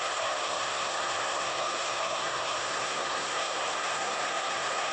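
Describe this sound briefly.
Handheld hair dryer running on medium fan, cool setting: a steady rush of air with a faint motor whine. It swells and eases several times as it is angled and moved.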